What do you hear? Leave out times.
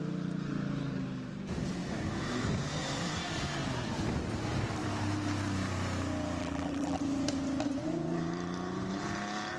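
TVR sports car engines accelerating hard, one car after another, with revs climbing and dropping through gear changes.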